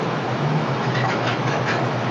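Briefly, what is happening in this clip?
Light rain.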